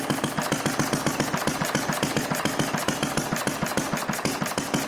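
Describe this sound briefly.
Briggs & Stratton single-cylinder engine with a clear acrylic head running very slowly, about 250 RPM against a 3,200 RPM design speed, as an even, rapid beat. It misses every once in a while, which comes from running it so far below its design speed.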